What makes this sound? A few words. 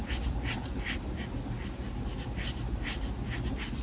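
paintbrush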